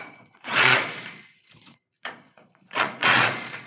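Cordless power driver running in short bursts while tightening a bolt on a snow guard bracket. There are two longer bursts, about a second and about three seconds in, with briefer ones between them.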